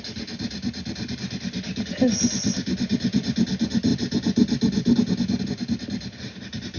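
Felt tip of a Sharpie highlighter rubbing on paper in quick back-and-forth strokes as an area is coloured in. It makes a rapid, uneven scratchy rasp.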